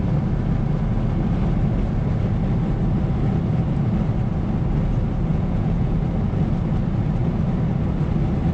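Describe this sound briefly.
Steady road noise inside a car's cabin at highway speed, a constant low rumble of tyres and engine.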